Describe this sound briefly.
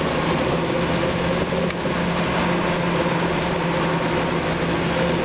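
Scania K93CRB single-decker bus heard from inside the passenger saloon while under way.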